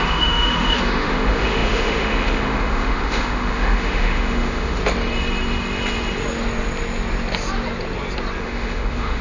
South Tibet Road, Shanghai - on the road
Walking on the road, Traffic Sound, Binaural recording, Zoom H6+ Soundman OKM II